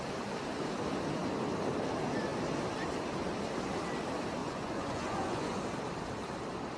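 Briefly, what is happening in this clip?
Rough sea: heavy waves breaking and churning against a rocky shore, a steady rushing of surf.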